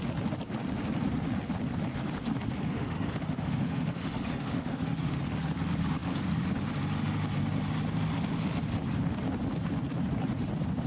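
Dune buggy engine running steadily under way, a loud low drone, with wind noise on the microphone.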